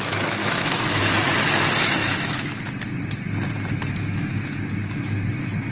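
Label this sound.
boiling water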